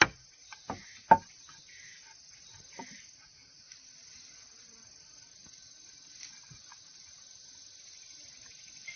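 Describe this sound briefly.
Forest insects droning steadily at a high pitch.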